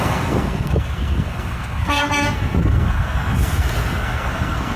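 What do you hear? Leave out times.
Heavy diesel trucks driving past with their engines running low, including Kenworth T800s fitted with Grover 1609 air horns. Three short air horn toots sound.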